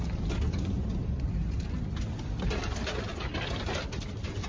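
Fire truck running, heard from inside its cab as a steady low rumble, with scattered sharp clicks and knocks throughout.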